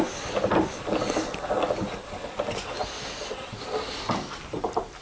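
Scattered light knocks and clicks of parts being handled on a workbench, over a low rustle.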